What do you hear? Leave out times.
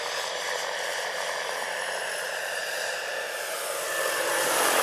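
Jakadofsky Pro 6000 turbine and rotor of a large-scale RC Eurocopter EC-120 model helicopter in flight, a steady turbine whine with rotor noise.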